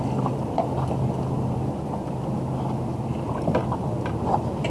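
A boat motor running steadily with a low hum, with a few light clicks and knocks of gear in the boat.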